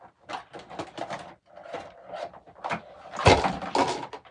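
Close handling noises: rustling and small clicks and knocks, with a louder bump and rustle about three and a half seconds in.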